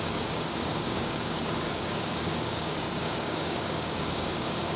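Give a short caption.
Steady, loud din of a ship's engine room: a large multi-cylinder marine diesel engine running at constant speed, with a steady hum under a continuous roar that neither rises nor falls.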